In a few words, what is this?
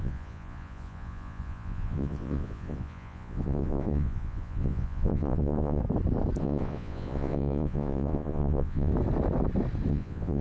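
wind noise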